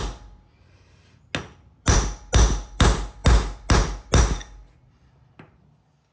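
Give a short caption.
Hammer blows on a metal setting rod, driving the slug down inside a drop-in concrete anchor so that the anchor expands and locks into the floor.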